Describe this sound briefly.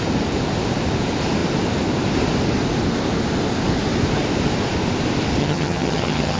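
Ocean surf breaking and washing ashore in a steady rush, with wind on the microphone.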